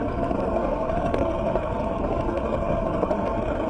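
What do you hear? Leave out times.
Motorcycle engine, freshly overhauled, running steadily under way, heard from the bike with steady wind and road noise.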